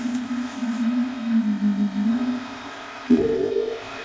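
Two steady, pure held tones over old film-soundtrack hiss: a low note held for about two and a half seconds, then a shorter, higher note near the end.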